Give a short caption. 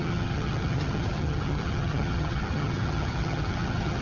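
Road and tyre noise inside the cabin of a Waymo Jaguar I-PACE electric car driving on city streets, a steady low rumble.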